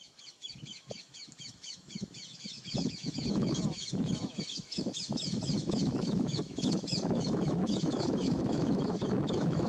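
A chorus of many birds calling at once, with rapid, repeated high chirps over denser, harsher calls that build up and grow loud about two and a half seconds in.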